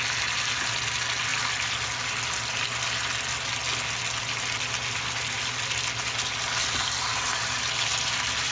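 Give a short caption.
Chicken pieces sizzling in a nonstick frying pan as the juices they have released cook off, stirred now and then with a spatula. The sizzle grows louder over the stretch.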